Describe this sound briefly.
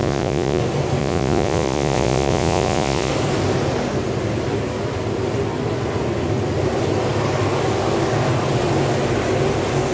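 Dirt late model race cars with V8 crate engines running around a dirt oval, a steady engine drone that swells and fades a little as cars pass.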